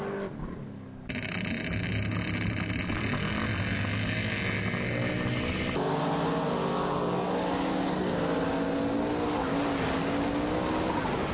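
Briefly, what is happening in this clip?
Drag-race engines, a nitrous small-block Ford Fox-body Mustang and a twin-turbo 1951 Ford pickup, launching and accelerating hard down the strip. Their engine notes climb and drop back at each gear change, and the sound cuts abruptly several times between runs and camera angles.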